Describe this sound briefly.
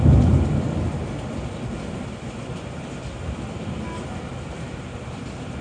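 Thunder.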